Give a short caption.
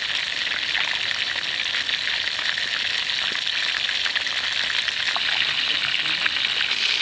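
Hot oil sizzling steadily around chicken legs deep-frying in a wok, with scattered small crackles and pops.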